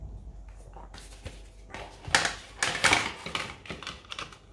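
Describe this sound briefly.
Clicks and rustles of a disc steelbook being handled as its discs are shown.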